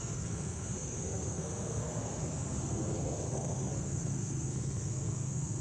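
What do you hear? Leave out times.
Steady outdoor background noise: a low rumble like distant road traffic under a constant high-pitched drone.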